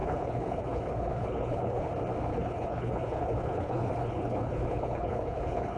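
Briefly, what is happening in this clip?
Covered pot of basmati rice and water boiling steadily on a gas burner, a continuous bubbling noise under the glass lid while the water cooks down into the rice.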